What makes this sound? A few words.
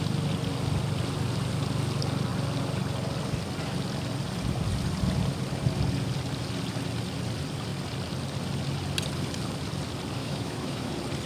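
ambient noise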